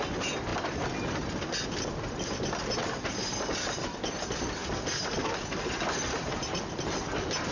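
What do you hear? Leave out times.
Durango & Silverton narrow gauge passenger cars rolling past, their wheels and trucks clattering and clicking over the rails.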